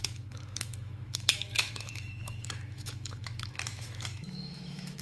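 Packaging being handled: bubble wrap and a cardboard box crinkling and rustling, with a few sharp clicks, the loudest just after the start and about a second in.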